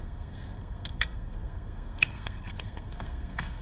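A few faint, sharp clicks of a metal fork as someone eats a pancake, the sharpest about two seconds in, over a quiet room.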